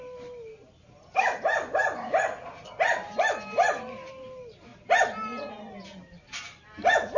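A dog barking in quick bursts of three to five barks, about four a second, starting a little over a second in and coming back several times. At the very start a long falling yowl fits the two cats squaring off nose to nose.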